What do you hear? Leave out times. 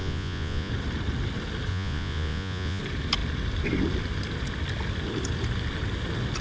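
Wind buffeting the microphone outdoors.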